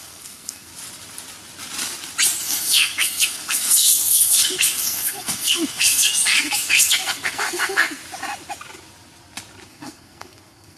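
Loud, high-pitched animal calls: a rapid run of short squealing cries that starts about two seconds in, lasts about six seconds, then fades to a few scattered sounds.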